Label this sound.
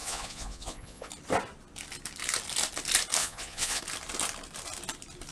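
foil wrapper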